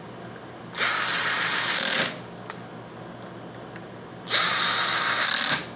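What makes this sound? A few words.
cordless screwdriver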